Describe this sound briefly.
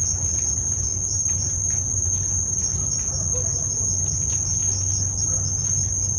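Night insects, crickets, trilling without a break at one high steady pitch, over a low steady rumble.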